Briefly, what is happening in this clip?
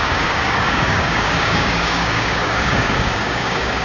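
Road traffic.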